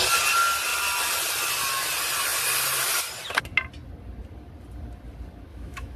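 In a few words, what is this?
circular saw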